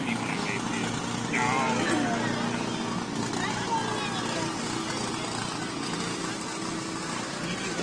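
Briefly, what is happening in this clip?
A fire truck's engine running as it rolls slowly past, under the steady chatter of a roadside crowd.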